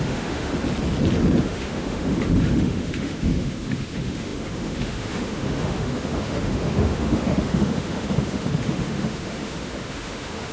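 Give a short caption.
Steady heavy rain falling on a corrugated metal roof and pouring off its edge, with low rolling thunder.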